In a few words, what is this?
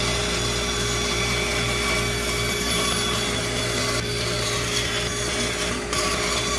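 bandsaw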